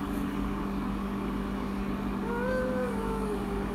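Steady hum of a running overhead projector's fan, with a sharp click right at the start. About two and a half seconds in, a cat meows once, a call of about a second that falls in pitch.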